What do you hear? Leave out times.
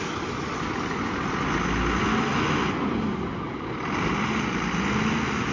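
German fire engines pulling out on an emergency run under sirens.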